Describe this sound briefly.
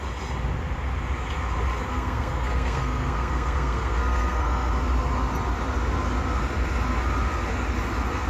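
A Canadian Pacific freight train passing, led by two GE AC4400CW diesel-electric locomotives whose engines drone with a deep rumble.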